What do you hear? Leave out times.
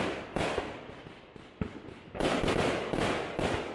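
Fireworks display with aerial shells bursting.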